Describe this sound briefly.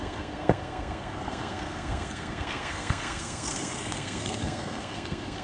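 Steady wind noise on the microphone.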